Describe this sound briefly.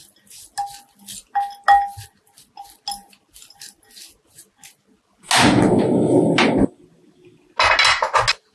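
Hand-twisted salt and pepper grinders cranking, two runs of quick crunchy clicks.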